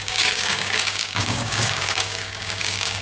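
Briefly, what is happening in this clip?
A hand squishing and pressing into a bathtub of foamy, bubble-filled homemade glue slime, with dense crackling as the bubbles pop and the dried top crust breaks.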